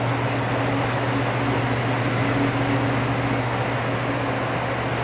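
1933 Frigidaire condensing unit running steadily: the repulsion-induction motor and compressor give an even low hum, with faint scattered ticks over it.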